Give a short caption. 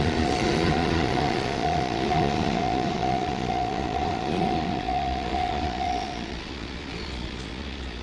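Japanese level-crossing warning bell ringing in a steady rapid beat as a two-car Kotoden 1200-series electric train rumbles over the crossing.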